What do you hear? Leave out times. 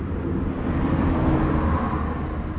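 A motor vehicle passing by.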